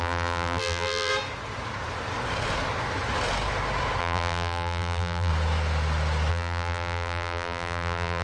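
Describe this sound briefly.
Heavy eight-wheeled military tractor truck's diesel engine running.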